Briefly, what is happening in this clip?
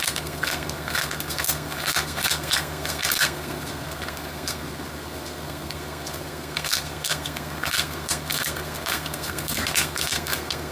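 Rubik's Cube layers being turned by hand.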